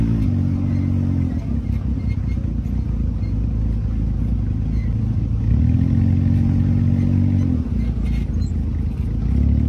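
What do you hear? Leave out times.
Dune buggy engine running under way, its low note holding steady for stretches and stepping up and down in pitch several times as the throttle changes.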